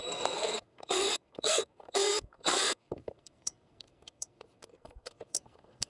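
A cordless screwdriver backs screws out of a robot vacuum's plastic underside in five short whirring runs, the first one longer. After about three seconds there are only scattered light clicks and taps as hands work the plastic housing.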